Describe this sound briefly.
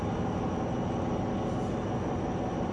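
Engine-room machinery noise aboard a large container ship running at full sea speed: a loud, constant, dense drone with many steady hums layered over a hiss.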